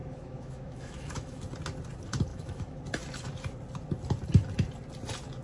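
A fork stirring egg, milk and water into wet batter in a plastic tub, with irregular clicks and taps against the tub. The taps come faster and louder in the second half.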